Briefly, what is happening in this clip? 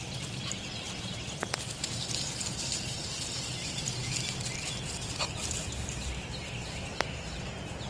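Small dogs play-fighting on grass and dry leaves: scattered scuffs and rustles with occasional short dog noises.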